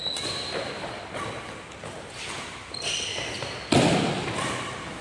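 Badminton rally in an echoing indoor hall: several sharp racket-on-shuttlecock hits, with short high squeaks of shoes on the wooden court, and a heavy thump about four seconds in that is the loudest sound.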